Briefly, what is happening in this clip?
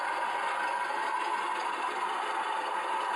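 Simulated truck engine sound played by the MrRCsound module's speaker in a Tamiya Scania RC truck, running steadily with a rattly tone as the truck drives.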